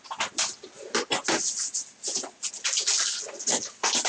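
Craft supplies and their packaging being handled on a table: a run of irregular clicks, taps and rustles.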